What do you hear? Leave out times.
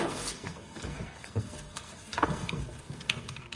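Four-point harness straps and metal buckle hardware clicking and clinking as they are fastened and tugged.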